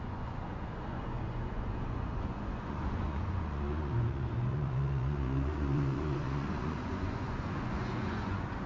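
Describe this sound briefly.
City street traffic: a steady rumble of passing cars.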